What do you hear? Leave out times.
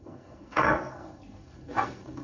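Wooden spoon scraping and knocking against a plate and the rim of a kitchen machine's stainless steel jug while minced meat is pushed in and stirred: scattered clinks and knocks.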